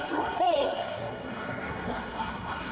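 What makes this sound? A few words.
voices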